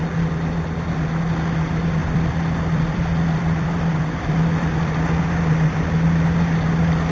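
Small boat's motor running at a steady speed while cruising, a constant hum over an even wash of noise.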